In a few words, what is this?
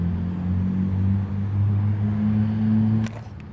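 engine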